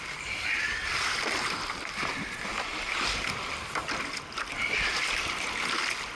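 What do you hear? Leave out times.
Water splashing and slapping against a stand-up paddleboard as it is paddled across choppy water, with many small irregular splashes.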